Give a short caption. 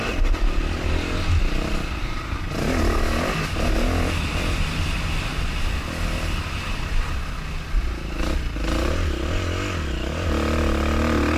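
Off-road motorcycle engine revving up and falling back as the bike is ridden over a dirt track, over a heavy low rumble, with knocks and rattles from the rough ground.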